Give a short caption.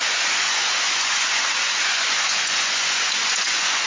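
A small knife trimming a chanterelle mushroom in the hand.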